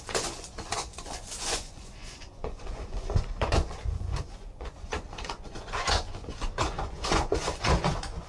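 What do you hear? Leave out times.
Crinkling and rustling of a 2013-14 Panini Titanium basketball hobby box being opened by hand: its wrap and cardboard flaps handled and the foil card packs pulled out, in irregular crackly bursts.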